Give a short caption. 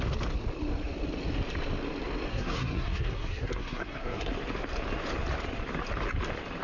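Mountain bike riding fast downhill on a rocky dirt trail: wind rumbling on the handlebar-mounted microphone and tyres crunching over gravel and stones, with frequent clicks and knocks from the bike as it bounces over the rough ground.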